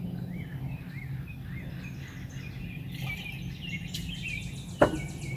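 A glass gin bottle set down on a wooden tabletop: one sharp knock about four and a half seconds in. Underneath are faint, repeated bird chirps over a steady low hum.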